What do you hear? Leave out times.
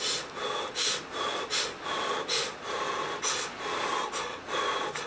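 A person slurping ramen noodles.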